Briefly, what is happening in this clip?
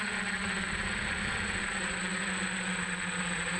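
F550 hexacopter's six electric motors and propellers running in flight, heard from the craft's own onboard camera: a steady loud buzz and whine whose pitch wavers slightly as the throttle changes, with a thin constant high whine on top.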